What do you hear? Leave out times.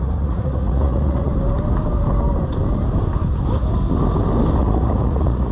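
Sur Ron electric dirt bike riding a dirt trail. Its electric motor whines at a pitch that wavers up and down with the throttle, under heavy low wind buffeting on the microphone.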